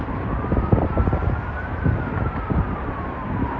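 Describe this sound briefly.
An emergency vehicle siren wailing, its pitch slowly rising and falling, over low rumbling and irregular low thumps.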